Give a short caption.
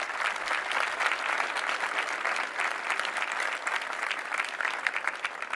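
Audience applauding. The clapping starts right away, holds steady.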